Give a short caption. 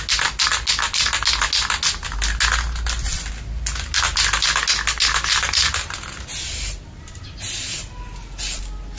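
Aerosol spray-paint can being shaken.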